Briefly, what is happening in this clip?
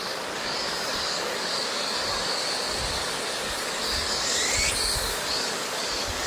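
Steady rush of a mountain river.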